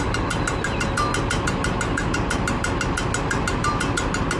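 Diesel engines of truck-mounted cranes running, a steady low rumble with a rapid, even ticking of about eight to nine clicks a second over it.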